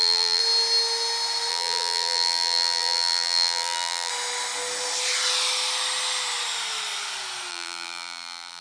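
Compact trim router running at full speed with a steady high whine as it cuts a groove through the HPL laminate into the plywood beneath, then is lifted out of the cut at the junction with the cross groove. Near the end the motor is switched off and its whine falls steadily in pitch as the bit spins down.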